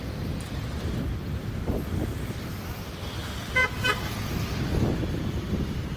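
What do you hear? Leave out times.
City road traffic: engines running and vehicles passing.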